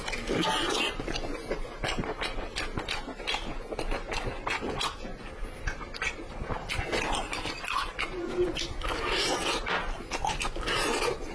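Close-miked mouth sounds of eating braised lamb shank: wet smacking and chewing with many short sharp clicks as meat is bitten and pulled off the bone, and a few longer sucking sounds.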